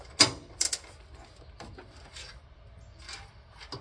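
Sharp metallic clicks and clacks from a lawn tractor's steel seat slide and mounting bracket being worked by hand, four loud ones in the first second, then fainter scattered ticks.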